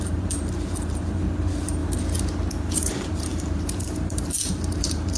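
Small silver coins clinking against each other as they are picked up and gathered in the palm: scattered light clicks, with the loudest clinks a little past halfway and near the end.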